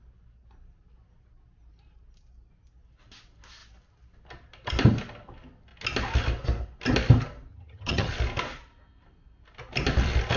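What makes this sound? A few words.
dirt bike engine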